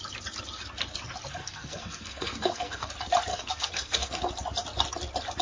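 Water being poured from a bottle into a glass pot: irregular splashing and gurgling that gets busier about two and a half seconds in.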